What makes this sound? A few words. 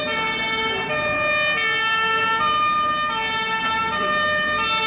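siren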